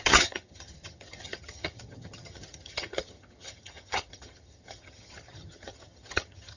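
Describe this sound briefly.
Paper envelope being torn open and a greeting card handled: irregular rips, crinkles and rustles of paper.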